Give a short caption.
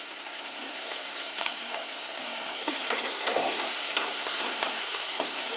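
Chopped onion, tomato, coriander and curry leaves sizzling in hot oil in a nonstick kadai, stirred with a metal spatula that scrapes and taps against the pan now and then.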